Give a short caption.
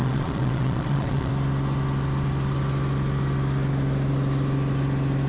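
Robinson R44 Clipper helicopter's piston engine and rotors running steadily: a constant drone with a strong low hum that does not change.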